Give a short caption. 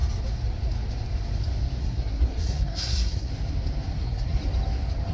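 Freight train of empty freight cars rolling along the near track, a steady low rumble of wheels on rail.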